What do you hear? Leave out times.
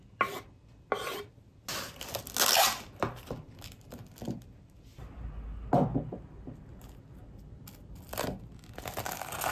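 Kitchen handling sounds: a wooden spoon scraping and knocking through minced ginger on a wooden cutting board and into a glass bowl, with plastic cling wrap rustling and tearing.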